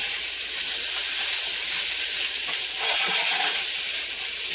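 Diced potatoes, carrots and celery sizzling steadily as they fry in butter, with a brief burst of a spoon stirring and rattling through them about three seconds in.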